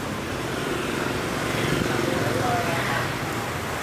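Motorbikes running as they pass along a street, a steady low engine rumble with faint voices around it. A single sharp click about two seconds in.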